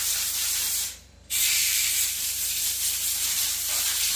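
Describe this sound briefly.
Compressed-air blow gun from a shop compressor hissing in three blasts, blowing dirt off a part.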